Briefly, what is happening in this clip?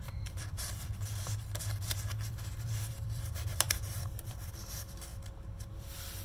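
Paper and card rustling and sliding as inserts are handled and a journal page is turned, over a steady low hum.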